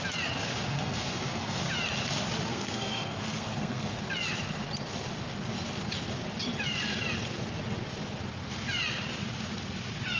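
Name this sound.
monkey call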